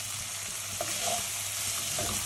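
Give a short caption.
Chopped onions and paneer cubes sizzling in oil in a nonstick frying pan, with a spoon stirring and clicking against the pan.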